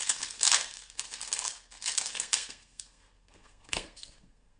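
Foil wrapper of a Panini Mosaic basketball card pack torn open and crinkled by hand, a run of rustling rips over the first three seconds, then a single sharp click about four seconds in.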